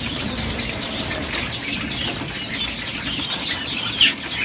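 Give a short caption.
Many small caged birds chirping together, short high calls overlapping without a break, with a couple of faint knocks.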